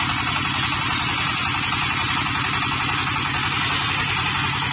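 22 HP diesel engine of a portable hydraulic water-well drilling rig running steadily at an even speed, driving the rig's hydraulics.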